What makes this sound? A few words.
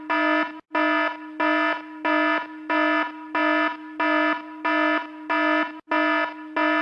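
fire alarm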